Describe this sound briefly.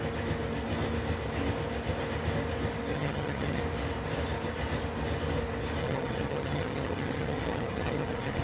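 1973 Dodge Dart's engine, freshly fitted with a new cam, idling steadily with a hard, lumpy pulse.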